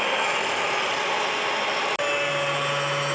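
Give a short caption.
Angle grinder with a cut-off disc cutting through an old steel circular saw blade: a loud, continuous motor whine that wavers slightly in pitch over the hiss of the disc grinding metal. The sound jumps abruptly a few times where takes are spliced together.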